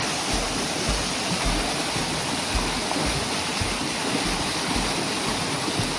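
Steady rushing of fast-flowing river water, with the paddles of a turning wooden waterwheel splashing and churning through it.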